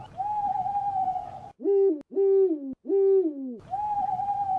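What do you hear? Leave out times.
Owl hooting: a series of hoots, each a short, slightly falling note.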